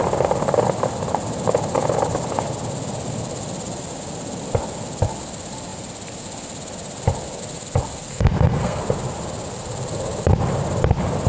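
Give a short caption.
Fireworks display heard from a distance.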